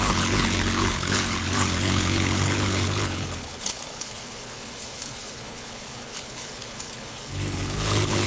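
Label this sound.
hummingbird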